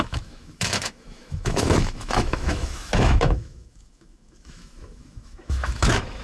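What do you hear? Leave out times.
Sheet-metal access panel of a heat pump air handler being worked loose and lifted off: a string of about six rattles, scrapes and thumps with short quiet spells between.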